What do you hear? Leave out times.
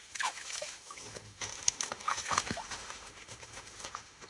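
Shallow stream water splashing and trickling as raw mutton is dipped and rubbed clean by hand in it.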